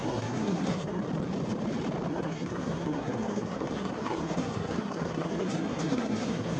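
Rajdhani Express train running along the track, heard from an open coach door: a steady rumble and rush of wheels on rails, with a few faint clicks.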